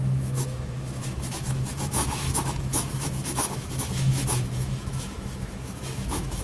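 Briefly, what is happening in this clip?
Soft 6B graphite pencil scratching across sketchbook paper in quick, irregular sketching strokes. The strokes are faint.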